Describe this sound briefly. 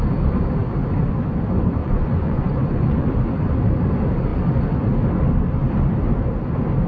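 Steady road and engine noise heard from inside a car driving on an asphalt road.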